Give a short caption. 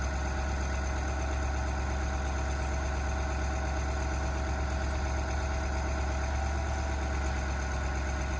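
Ford 8000 boom truck's engine idling steadily.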